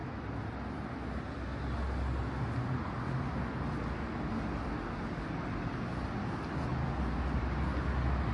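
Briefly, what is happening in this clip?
Street traffic noise: cars passing on a city road, a steady rumble and hiss with no single event standing out.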